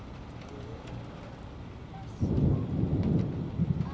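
Steady rain hiss, then about halfway through a sudden loud clap of thunder from a nearby lightning strike, breaking into a low crackling rumble.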